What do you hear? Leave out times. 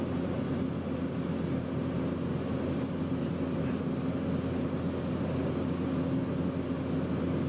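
Single Pratt & Whitney PT6A turboprop engine and propeller of a Cessna 208B Grand Caravan, droning steadily in flight, heard inside the cockpit.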